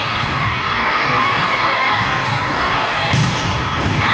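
Volleyball rally in a large gym. The ball is struck with sharp slaps, the loudest about three seconds in, under a hum of players' and spectators' voices. Shouts rise near the end as the rally is decided.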